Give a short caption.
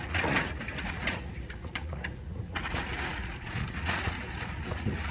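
Clear plastic bag crinkling and rustling as a folded hoodie is slid into it and handled, in a run of short crackles.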